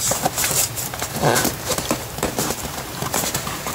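Fingers tapping, knocking and scraping on a small cardboard shipping box as its tight flaps are worked open: a run of irregular light taps and rubs.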